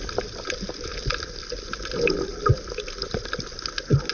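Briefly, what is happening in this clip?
Water gurgling and sloshing.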